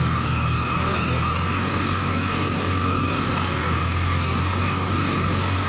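Heavy diesel engine running steadily at a constant idle, with a low, even drone.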